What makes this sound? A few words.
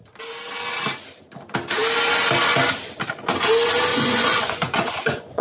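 electric screwdriver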